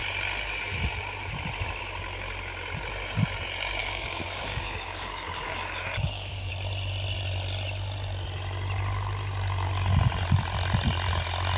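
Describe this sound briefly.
John Deere tractor's diesel engine running steadily under load as it works a field far off, with gusts of wind buffeting the microphone.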